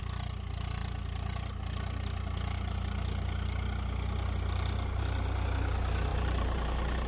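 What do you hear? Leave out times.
Swaraj 855 FE tractor's three-cylinder diesel engine running under load as the tractor drags a rear blade through loose soil.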